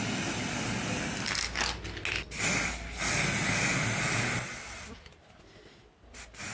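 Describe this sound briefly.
Aerosol spray-paint can hissing in several bursts with short pauses between them, as paint is sprayed onto a wooden handle.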